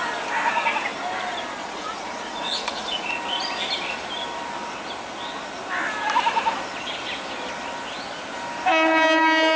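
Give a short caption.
An Indian Railways EMU local train sounding its horn as it approaches.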